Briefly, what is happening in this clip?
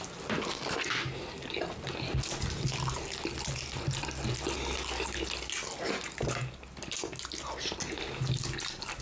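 Close-up wet eating sounds from two people eating fufu and okra soup with chicken by hand: a dense run of slurps, lip smacks and chewing clicks.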